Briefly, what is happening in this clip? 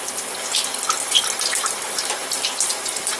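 A thin stream of tap water running steadily and splashing over gloved hands and a snake, with many small irregular drips and splashes.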